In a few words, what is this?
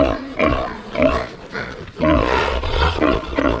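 pig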